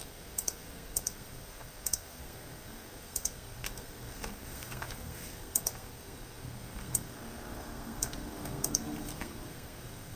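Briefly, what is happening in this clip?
Computer mouse and keyboard clicks, irregular and sharp, scattered over a steady low hum.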